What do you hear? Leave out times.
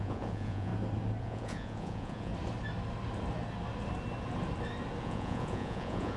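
JR Kyushu 815 series electric train running along the track, heard from the driver's cab: steady rumble of the running gear with a motor whine and scattered clicks as the wheels pass over rail joints.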